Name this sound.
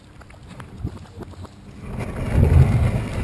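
kayak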